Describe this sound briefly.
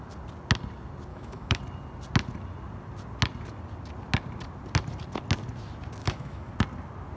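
Basketball dribbled on an outdoor asphalt court.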